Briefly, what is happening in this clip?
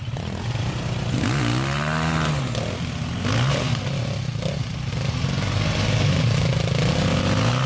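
Several enduro dirt-bike engines revving hard in repeated bursts, pitch rising and falling, as the bikes churn through a muddy, water-filled ditch and climb out of it.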